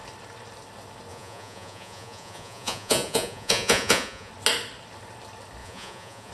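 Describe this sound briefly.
Metal spoon, stainless steel pots and a glass pot lid clanking and knocking irregularly on a ceramic hob.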